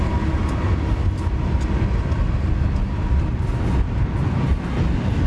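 Long diesel freight train passing at speed close by: a steady heavy rumble of steel wheels on rail as double-stack container cars roll past, with faint scattered clicks.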